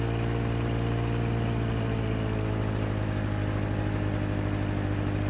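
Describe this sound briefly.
Victa Commodore 160cc two-stroke lawnmower engine running steadily while cutting thick grass.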